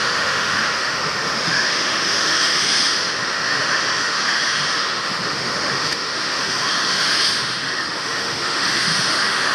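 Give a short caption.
Airbus A320-family airliner's jet engines at takeoff thrust, a steady roar that swells and eases slightly as the aircraft rolls down the runway and climbs away.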